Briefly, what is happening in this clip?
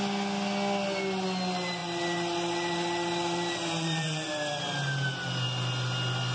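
Spindle of a 2006 Mazak VCN 410A II CNC vertical mill running.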